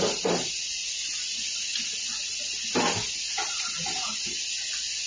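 Steady hiss with a few soft mouth and chewing sounds of someone eating fruit, the loudest a short smack about three seconds in; the hiss cuts off suddenly at the end.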